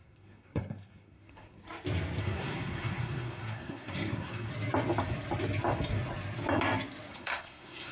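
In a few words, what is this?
sink washing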